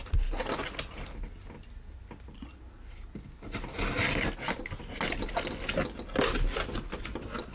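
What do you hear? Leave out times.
Packing tape along a cardboard box seam being sliced with a small blade: scraping and the odd knock of the cardboard.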